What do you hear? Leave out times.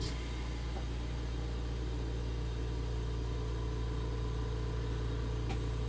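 A steady low hum runs throughout.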